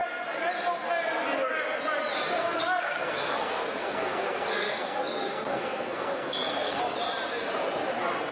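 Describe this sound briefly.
Basketball gym ambience: many voices of players and spectators talking and calling out, echoing in a large hall, with a basketball bouncing on the hardwood floor at intervals.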